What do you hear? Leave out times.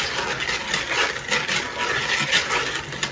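Wire balloon whisk scraping and clicking against a plastic mixing bowl as a thick cookie batter of butter, sugar and egg is beaten by hand, in a quick, uneven run of small scrapes.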